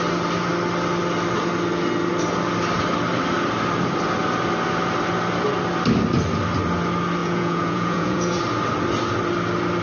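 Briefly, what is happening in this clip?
Hydraulic metal-chip briquetting press running: a steady machine hum with several held tones, likely from its hydraulic pump unit.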